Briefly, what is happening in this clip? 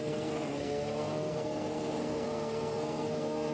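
Sport bike engines revving during stunt riding.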